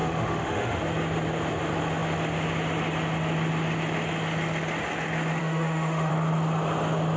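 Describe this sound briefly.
Class S14 diesel train's engine idling, a steady low hum with an even rumble that holds throughout.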